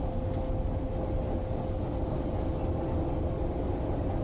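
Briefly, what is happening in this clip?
Cabin noise of an MTR M-Train on the Disneyland Resort Line in motion: a steady low rumble of wheels and running gear.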